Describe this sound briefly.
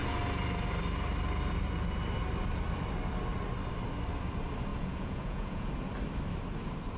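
Rubber-tyred sightseeing road train driving past.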